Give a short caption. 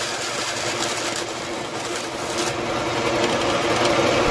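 Bandsaw running and cutting through a sheet-metal blank in short relief cuts along a curved line, the blade rasping steadily through the metal.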